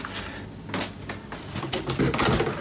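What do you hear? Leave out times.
Handling noise from a plastic RC car chassis: faint clicks.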